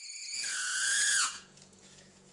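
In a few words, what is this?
drill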